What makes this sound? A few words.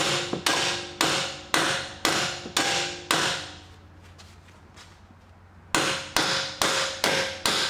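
hammer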